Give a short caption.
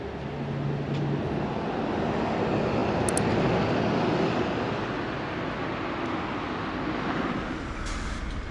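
Kyoto City bus engine running close by as the bus turns and pulls away, a deep hum with its pitch rising in steps as it accelerates, over road and wind noise.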